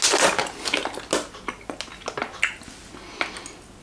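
Plastic gummy-candy bag crinkling and crackling as a hand rummages inside it; the crackles are dense for about two seconds, then thin out to a few scattered ones.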